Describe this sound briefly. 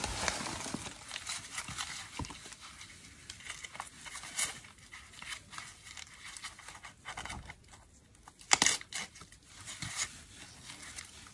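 Dry, papery outer scales and old roots of amaryllis bulbs being scraped, cut and torn away with a knife and fingers.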